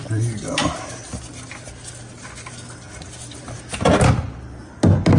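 Handling noise under a car during an oil drain: mostly quiet, then a short scrape about three and a half seconds in and two heavy thunks about a second later.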